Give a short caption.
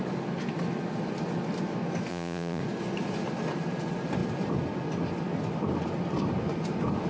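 Inside a TTC Flexity Outlook streetcar: a steady hum of its drive and ventilation.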